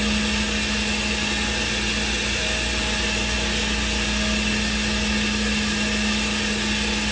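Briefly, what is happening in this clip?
Thermwood five-axis CNC router running steadily as its spindle machines a block: a constant hum with a high hiss over it.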